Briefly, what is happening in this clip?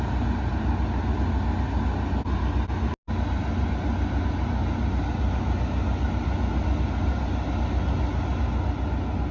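Siemens Charger SC-44 diesel-electric locomotive running at a standstill, a steady low rumble with no change in pace.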